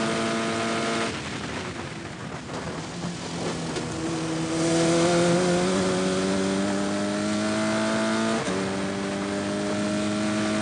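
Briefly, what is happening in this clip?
Sports 2000 racing car's engine heard onboard.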